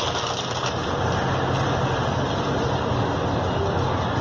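Steady background rumble with a hiss over it, even throughout, with no distinct events.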